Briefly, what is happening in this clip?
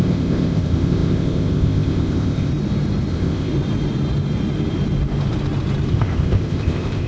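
Boeing 777-300ER's GE90-115B turbofan at low taxi power, heard from inside the cabin.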